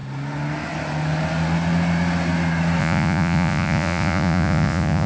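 Lada Niva's engine working hard at high, fairly steady revs as the 4x4 pushes through deep muddy ruts, with a steady hiss over the engine note.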